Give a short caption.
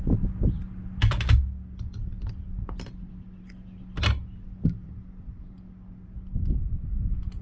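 Metal hand tools and a valve spring compressor clinking against a Honda Wave 125s motorcycle cylinder head as its valves are taken apart.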